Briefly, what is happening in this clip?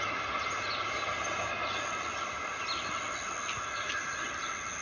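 A train fading into the distance.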